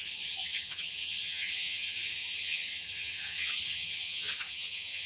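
Tiny 1:64-scale RC car's motor and small gears whirring as it drives across a tile floor, a steady high hiss with a few faint ticks.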